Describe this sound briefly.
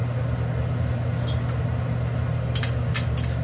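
Stir-fried dried anchovies shaken in a stainless-steel mesh strainer against a steel bowl.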